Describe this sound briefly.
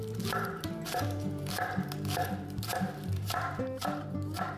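Kitchen knife slicing green onion into thin rings on a bamboo cutting board.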